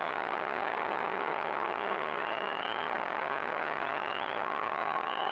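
Stadium crowd applauding and cheering steadily, with a few high calls rising above the clapping.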